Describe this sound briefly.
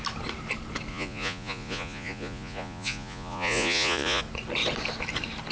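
Close-miked eating.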